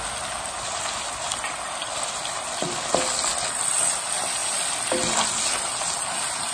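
Shrimp, onions and freshly added ground spices sizzling in hot oil in a wok while a wooden spatula stirs them, scraping the pan now and then. The spices are being fried into the masala, and the stirring grows busier about halfway through.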